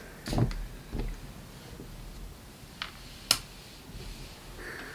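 Gauze fabric being handled and pressed with a steam iron: soft fabric rustling about half a second in, two sharp clicks around three seconds in, and a short soft hiss near the end.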